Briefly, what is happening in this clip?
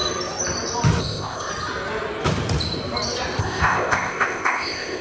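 Volleyball rally in a large, echoing gym: repeated thuds of the ball being struck by players' hands and arms and bouncing on the court floor, over a steady background of players' calls and chatter.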